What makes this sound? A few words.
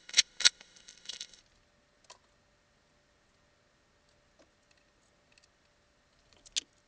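panel installation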